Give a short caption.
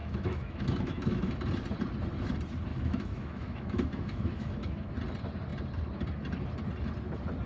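Yamaman Yukarigaoka Line rubber-tyred people mover running along its concrete guideway, heard from the front of the car: a steady rumble.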